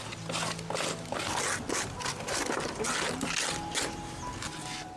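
Hand scraping and digging through ash in a metal drum grill, a run of irregular scraping strokes.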